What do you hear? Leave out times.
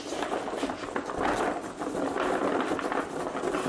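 Wine corks clattering and rustling against each other and a plastic box as a dog noses and digs through them, searching for hidden food.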